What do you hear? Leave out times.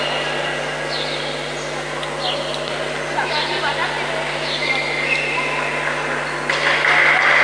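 Background chatter of voices in an echoing indoor sports hall during a stoppage in play, with occasional short sharp knocks and a steady low electrical hum.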